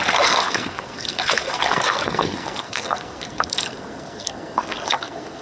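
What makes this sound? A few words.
kayak paddling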